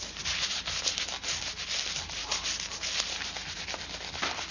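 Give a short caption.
Shaving brush scrubbing soap lather into a thick beard, its bristles rasping continuously.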